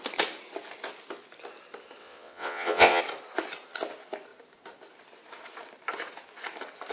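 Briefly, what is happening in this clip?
Plastic shrink wrap on a trading card box crinkling and being crumpled by hand in irregular bursts as the sealed box is unwrapped and opened.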